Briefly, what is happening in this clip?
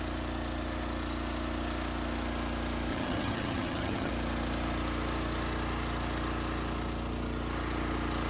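Small gas engine of an Eastonmade hydraulic log splitter running steadily.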